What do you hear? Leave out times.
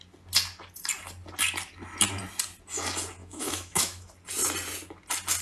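Close-up eating sounds of a person sucking and nibbling the meat off spicy braised duck tongues.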